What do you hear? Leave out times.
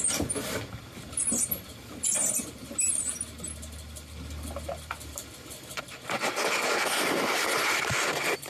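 Live feeder rat squeaking in short, high-pitched chirps, among clicks and scrapes of handling against cardboard.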